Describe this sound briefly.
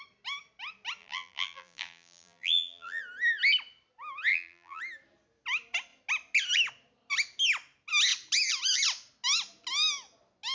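Young rose-ringed parakeet chattering: a quick run of short high chirps, squeaks and sliding whistles, broken by brief pauses.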